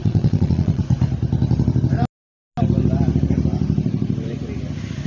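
An engine running at idle nearby, a steady rapid pulsing low note. The sound cuts out completely for about half a second midway, then carries on and eases off slightly toward the end.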